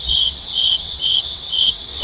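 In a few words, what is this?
cricket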